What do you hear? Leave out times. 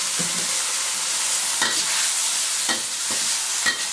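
Water spinach sizzling in a hot wok over high heat, freshly splashed with soy sauce, with a steady hiss.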